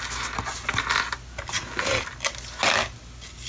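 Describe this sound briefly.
Cardstock being handled and pressed onto a paper box by hand: scattered rustles, scrapes and light taps.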